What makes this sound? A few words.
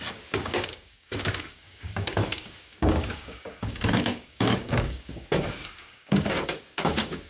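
footsteps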